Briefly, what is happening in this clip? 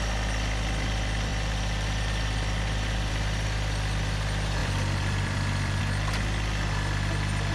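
Massey Ferguson GC2300 sub-compact tractor's diesel engine running steadily while its front loader raises the corner of a building.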